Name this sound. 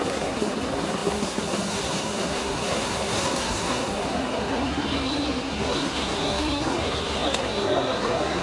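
engine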